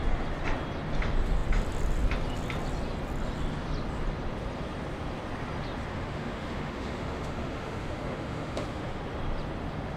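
Boeing 777-300ER's twin GE90 jet engines running at taxi power, heard from a distance as a steady low rumble that is loudest in the first few seconds and then eases off, with faint short ticks above it.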